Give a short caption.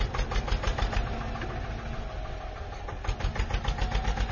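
Tractor engine sound.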